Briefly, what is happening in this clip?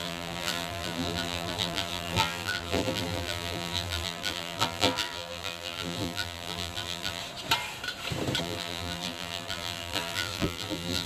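Fried rice being stir-fried in a wok: a metal spatula scraping and clanking irregularly against the wok over a steady sizzling hiss.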